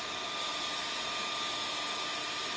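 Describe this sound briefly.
Hand-held hair dryer switched on with a click.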